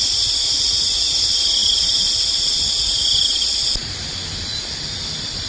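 Insects shrilling, a steady high-pitched buzz; about four seconds in it changes to a thinner, steady high tone.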